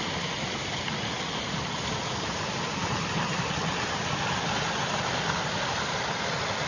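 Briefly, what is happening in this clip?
Small waterfall cascading over rocks into a pool, heard close up: a steady, loud rushing splash of falling water.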